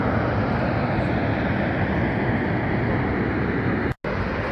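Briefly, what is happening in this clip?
Steady outdoor rushing noise, even and unbroken.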